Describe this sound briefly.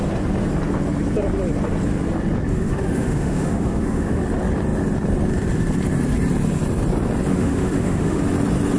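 Yamaha RD350 (Rajdoot RD350 High Torque) air-cooled two-stroke twin running under way, heard from a motorcycle riding alongside and mixed with that bike's own engine and road noise. The exhaust note holds steady, its pitch drifting gently up and down with the throttle.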